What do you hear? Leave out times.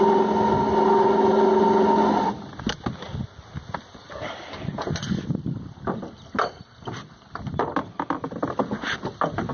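Boat motor running steadily.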